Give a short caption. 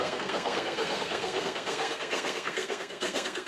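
Two SE&CR steam tank engines, H class No. 263 leading, passing at speed with steam hiss and exhaust.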